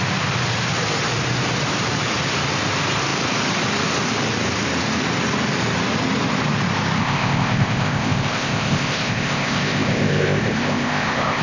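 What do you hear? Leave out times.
Steady city road traffic: several vehicle engines running and passing over a constant wash of traffic noise.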